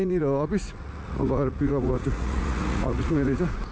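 A voice in short bursts over the steady rumble and road noise of a motorcycle being ridden in traffic, with a rushing hiss between the bursts.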